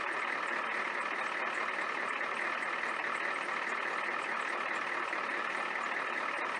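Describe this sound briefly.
1993 Ford F-350's 7.3-litre V8 IDI diesel engine idling steadily.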